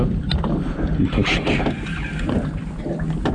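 Spinning reel being cranked as a small cod is reeled up to the boat, with scattered light clicks and faint voices in the background.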